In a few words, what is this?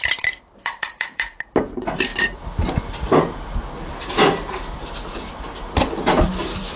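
mixing bowl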